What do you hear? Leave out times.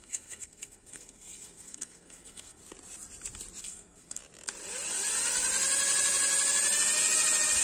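Electric drill spinning a cigarette pipe clamped in its chuck while the pipe is polished with used velcro sandpaper and green polishing compound.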